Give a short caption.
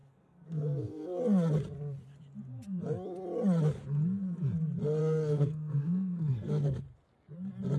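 Lion roaring: several long, loud roars that rise and fall in pitch.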